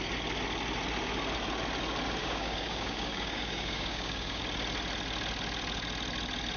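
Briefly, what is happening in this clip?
Steady idling-engine noise under an even hiss, unchanged throughout.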